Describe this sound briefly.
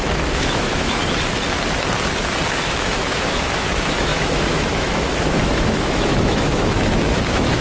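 Steady heavy rain with low rumbles of distant thunder swelling and fading underneath.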